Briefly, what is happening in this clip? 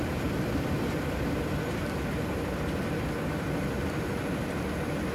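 Semi truck's diesel engine and tyre noise heard from inside the cab at steady highway speed.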